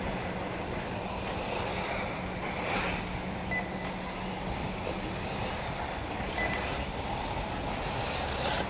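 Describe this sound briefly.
1/8-scale electric RC buggies racing on an off-road track: a steady wash of motor and tyre noise.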